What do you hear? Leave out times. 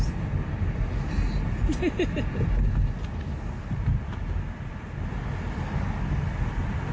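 Cabin noise of a car driving on city streets: a steady low road-and-engine rumble.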